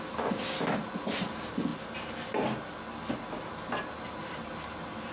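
Knocks and clatter of a wooden chipboard lid being handled against a wooden box frame: a run of short knocks in the first four seconds, the loudest about two and a half seconds in, then one faint knock near the end.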